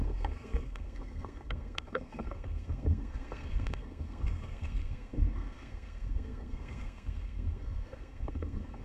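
Double-bladed kayak paddles dipping and splashing in river water as a kayak is paddled along, with a few sharp clicks and low wind rumble on the microphone.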